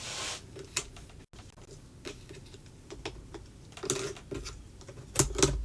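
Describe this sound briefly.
Jigsaw puzzle pieces clicking, tapping and sliding as they are sorted by hand and set down on a puzzle board.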